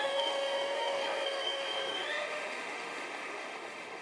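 A church congregation applauding, with a few long high-pitched held cheers above the clapping for the first two seconds or so. The applause then slowly dies away.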